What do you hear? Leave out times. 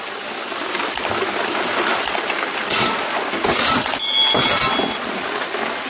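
Shovelfuls of stream gravel tipped onto the steel screen of a water-fed sluice box: stones rattling and scraping on the metal at irregular intervals, over steady running water.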